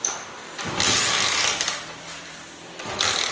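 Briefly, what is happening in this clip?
Small Honda motorcycle engine running.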